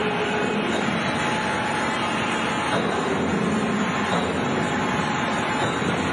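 Heavy portable electric drill running steadily: a dense mechanical running noise with a faint steady whine.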